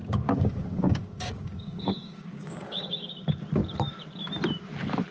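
A car's rear door being opened from inside and someone climbing out over the bedding: a string of clicks, knocks and rustles from the handle, door and bedding, with faint high chirps in the background.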